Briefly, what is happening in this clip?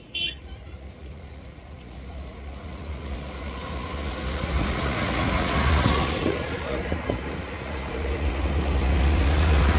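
A line of large diesel tractors driving past one after another, the engines building up as each comes close and a surge of tyre noise on the wet road as each goes by, about five in all.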